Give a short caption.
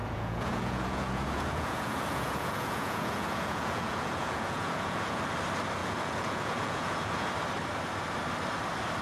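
Heavy machinery engine running over a steady wash of noise, its pitch drifting up and down.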